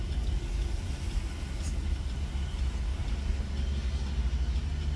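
Steady low rumble of a car driving along, heard from inside the cabin: engine and tyre noise.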